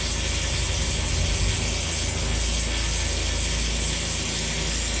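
Electric arc welding on a steel I-beam: a steady, dense crackle, over a low steady rumble.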